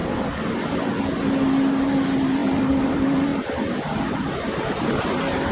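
Diesel engines of earthmoving machines, an excavator and a bulldozer, running steadily. A steady tone rises over the engine noise for a couple of seconds, and there is a brief sharp noise near the end.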